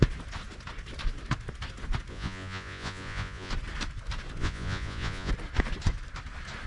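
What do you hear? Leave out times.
Mountain bike travelling along a sandy dune track: a steady stream of irregular clicks and rattles from the bike over a low rumble.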